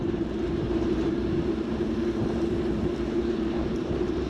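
Bicycle tyres running on a wet tarmac road at a steady cycling speed, making a steady hum over a hiss, with low wind rumble on the microphone.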